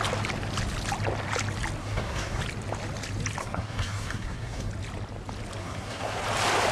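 Wind blowing over the microphone outdoors, a steady low rumble with scattered small knocks, swelling into a stronger gust near the end.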